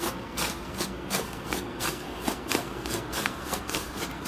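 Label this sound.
slime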